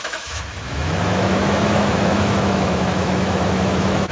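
Toyota Tundra engine cranking on the starter for a moment, then catching within about a second and running at a steady fast idle. It starts right up, the no-start cured by a new coolant temperature sensor.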